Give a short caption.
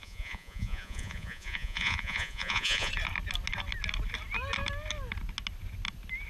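Low wind and water rumble on an action-camera microphone at the bow of a small aluminium boat, broken by many sharp knocks and clicks, with a person's high voice calling out a few times.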